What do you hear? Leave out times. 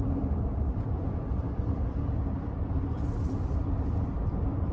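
Steady road noise inside a car driving at highway speed: a low, even rumble of tyres and engine.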